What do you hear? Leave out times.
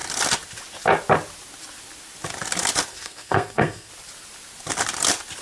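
A deck of tarot cards being shuffled by hand.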